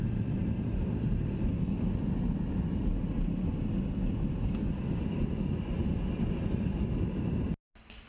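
Steady engine and road rumble heard from inside a vehicle's cabin while driving. It cuts off abruptly near the end, giving way to a much quieter outdoor background.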